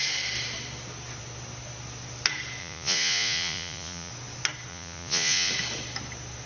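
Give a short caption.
Hammer striking a steel chisel against a bearing lock nut on a steel shaft, tightening the nut. A dozen or more sharp, ringing metal strikes at irregular intervals, over a steady low hum.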